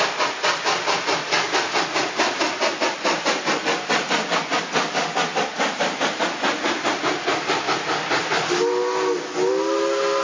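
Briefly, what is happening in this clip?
Narrow-gauge steam locomotive exhaust chuffing in a fast, steady beat as it approaches and passes.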